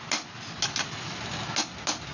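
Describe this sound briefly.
Hand hammer striking red-hot rebar steel on a post anvil, forging the jaw of a pair of tongs.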